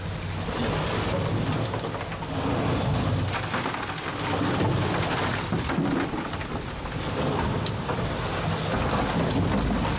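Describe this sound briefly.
High-pressure water jet blasting hardened concrete inside a ready-mix mixer drum: a dense, loud spray hiss full of sharp cracks and knocks as chunks of dead concrete break away.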